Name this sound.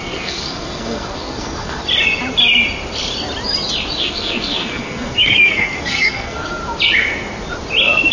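bird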